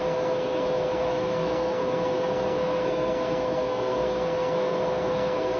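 Steady machine hum with a constant mid-pitched whine that holds unchanged throughout.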